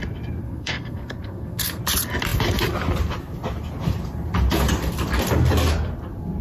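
Scattered knocks and rustles of a child moving about a room and handling an interior door by its knob. The loudest knock comes about five seconds in.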